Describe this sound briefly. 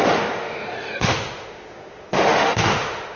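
Aerial fireworks bursting overhead: a string of about ten sharp bangs at uneven intervals, each trailing off in a rolling echo.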